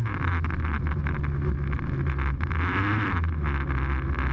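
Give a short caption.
Snowmobile engine running close to the microphone, its pitch rising and falling again and again as the throttle is opened and eased off. A rushing hiss swells and fades over it.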